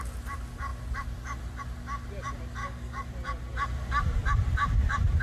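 Egyptian goose on a rooftop calling without pause, a rapid run of harsh honks about five a second. This is the racket of a goose nesting on a house roof. Low rumble joins in about two-thirds of the way through.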